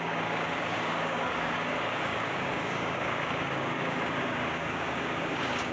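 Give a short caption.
Heavy-duty tow truck's diesel engine running steadily during a vehicle recovery.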